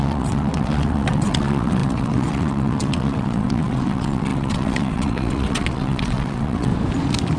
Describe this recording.
Part three of a soundwalk on July 18th, 2010 for World Listening Day in Greenlake Park in Seattle Washington.